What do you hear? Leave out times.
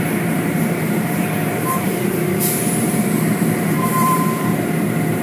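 Automatic tunnel car wash heard from inside the car: a steady mechanical hum and spray of water, with cloth wash strips brushing over the body and scattered sharp knocks.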